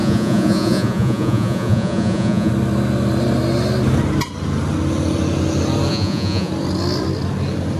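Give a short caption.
Construction-site street sound in a run of short clips: heavy machinery engines running with a steady low hum, traffic and voices around them.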